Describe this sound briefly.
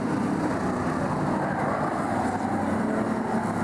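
Engines of a field of old demo cars and pickup trucks racing around a short oval track, running loud and steady, their engine notes shifting up and down as they lap.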